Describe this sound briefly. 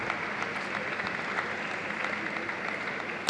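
Steady background noise of the playing hall.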